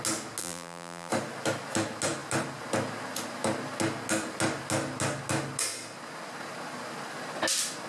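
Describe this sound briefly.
Hammer tapping out a retaining pin from a Hatsan break-barrel air rifle's action.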